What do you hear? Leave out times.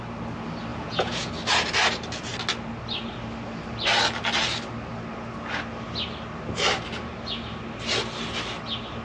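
A piece of wood scraping and pushing wet epoxy resin across the van floor, in irregular rubbing strokes.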